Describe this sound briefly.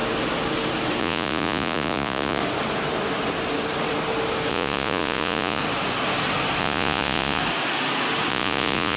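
Mercedes Arocs 1833 street-sweeper truck running while sweeping, its brushes and suction pickup working. A loud, steady rushing noise carries a constant whine throughout.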